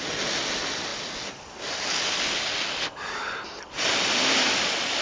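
A person blowing hard into a smouldering hole in a chunk of chaga fungus, three long blows, feeding air to the ember to build it into a coal.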